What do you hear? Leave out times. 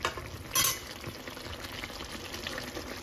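Zucchini sautéing in a frying pan with tomato and onion, sizzling, with a spoon scraping and knocking against the pan as it is stirred.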